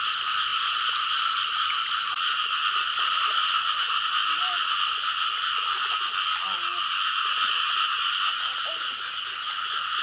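A steady, dense chorus of calling animals that does not let up, with faint short chirps scattered through it.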